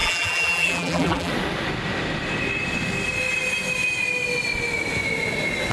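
Su-30 fighter jets rolling out on the runway after landing, their jet engines whining high over a rushing jet noise; the whine glides slowly downward as the engines run down.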